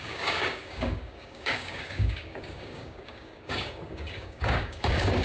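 A shower wall panel being pried and pulled off the wall framing: a series of scrapes, creaks and knocks, loudest as the panel breaks free near the end.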